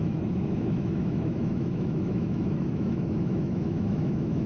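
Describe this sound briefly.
Steady low rumble of jet engines and rushing air, heard inside the cabin of a Boeing 777-300ER in flight.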